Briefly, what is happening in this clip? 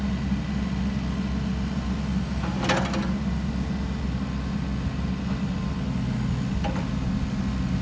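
2017 Caterpillar 302.7D CR mini excavator's diesel engine running steadily as the boom, arm and bucket are worked, with a few sharp knocks from the working machine.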